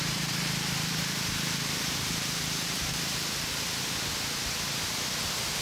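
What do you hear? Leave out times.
Steady, even hiss of outdoor background noise.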